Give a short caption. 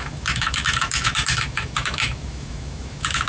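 Typing on a Keychron Q1 aluminium-cased mechanical keyboard.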